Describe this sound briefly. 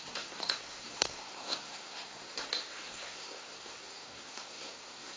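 Staffordshire bull terrier puppy gnawing and licking a chew bone.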